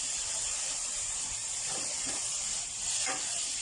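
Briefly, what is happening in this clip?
Minced pork sizzling in a dry non-stick pan without oil, the hiss slowly growing louder as it cooks. A plastic spatula scrapes and taps against the pan at irregular intervals while stirring.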